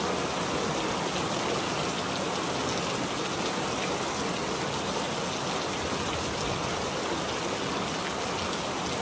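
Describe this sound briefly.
Steady rain falling: an even hiss with scattered faint drop taps.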